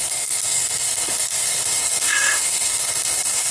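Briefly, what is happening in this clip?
Pancake batter sizzling in hot oiled non-stick frying pans as it is ladled in, a steady hiss.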